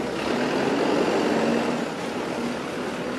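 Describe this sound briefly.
A motor vehicle passing.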